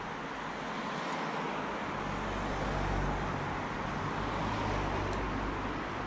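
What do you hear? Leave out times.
Road traffic: several cars passing one after another, each one's tyre and engine noise swelling and fading.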